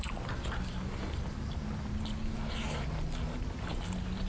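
Close-up chewing of a handful of rice and smashed fried tempeh, with small, scattered wet mouth clicks.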